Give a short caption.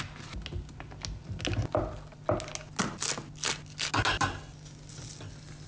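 Food-preparation sounds on a wooden board.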